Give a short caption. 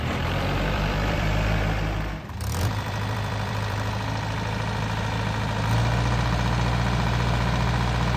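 Tractor diesel engines running and revving up and down.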